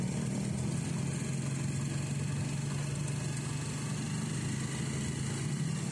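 Motor vehicle engine running steadily, a loud constant low hum that holds one pitch.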